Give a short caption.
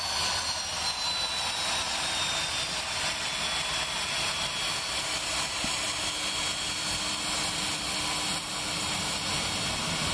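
Cessna 560XL Citation XLS+ business jet's twin turbofan engines running at taxi power.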